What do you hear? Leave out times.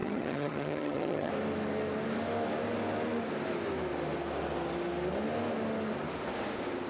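1995 Mercury 60 hp Bigfoot three-cylinder two-stroke outboard running in a test tank. It idles steadily.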